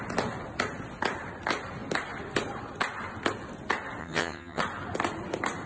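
Hands clapping in a steady, even rhythm, a little over two claps a second.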